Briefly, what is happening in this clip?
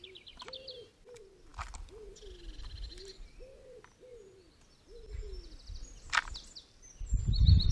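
A pigeon cooing: a steady run of low, repeated coos.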